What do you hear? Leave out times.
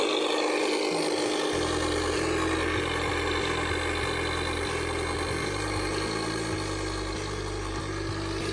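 Onboard add-on sound unit of a Tamiya M1025 Hummer RC truck playing a simulated engine running through its small speaker, mixed with the whine of the truck's electric drive motor and gears rising and falling as it drives.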